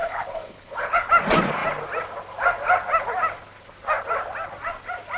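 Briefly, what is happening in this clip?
Dogs barking in repeated bursts.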